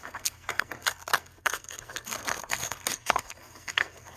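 Thin printed plastic wrapper crinkling and rustling in the hands as a small toy is unwrapped, with irregular sharp crackles.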